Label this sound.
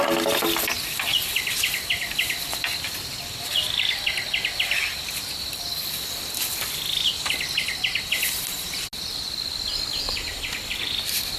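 water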